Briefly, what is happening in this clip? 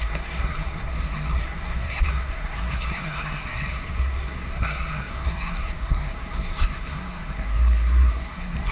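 Wind buffeting a helmet-mounted camera's microphone in uneven gusts as a downhill mountain bike rolls along a paved road, with a few sharp clicks and knocks from the bike.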